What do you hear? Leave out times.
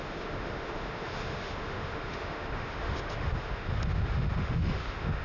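Low wind rumble on the microphone over faint outdoor ambience, with a few sharp little clicks: a small knife cutting the woody root ends off a bundle of freshly dug ramps.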